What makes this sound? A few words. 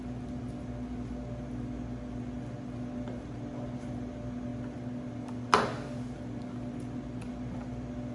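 kitchen hum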